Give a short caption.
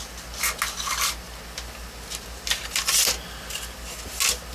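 Plastic drafting triangles being picked up, slid and set down on a drafting table: a few sharp clacks, with softer scraping and paper rustling between them.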